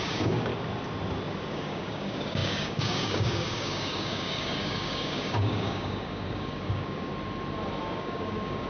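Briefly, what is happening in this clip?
Bottle shrink-wrap packing machine running with a steady hiss and a faint steady whine.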